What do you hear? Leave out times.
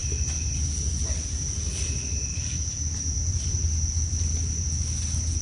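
Crickets trilling in one continuous high, steady tone, over a steady low rumble.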